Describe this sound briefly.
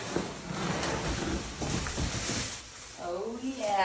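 Plastic bag wrapping and cardboard box rustling and crinkling as an electric unicycle is pulled out of its packaging.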